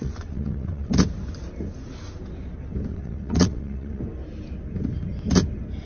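Steady low rumble inside a car's cabin, broken by three short sharp knocks about two seconds apart.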